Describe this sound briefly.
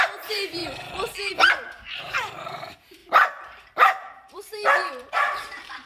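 Small dog barking repeatedly, in short sharp barks.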